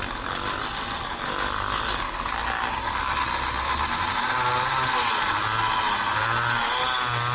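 Dremel rotary tool running at high speed, spinning an RC shock shaft held in its collet while the shaft is polished in a cloth with metal polish. The motor's pitch wavers and pulses in the second half.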